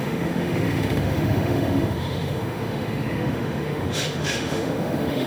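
Steady street traffic noise, with a crow cawing twice in quick succession about three and a half seconds in.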